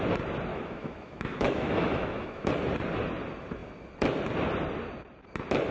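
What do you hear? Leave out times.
Fireworks firing shot after shot, each shot rising and bursting with a bang.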